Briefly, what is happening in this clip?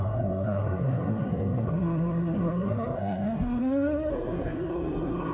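The 3.0-litre BMW P83 V10 of a 2003 Williams FW25 Formula 1 car, heard onboard.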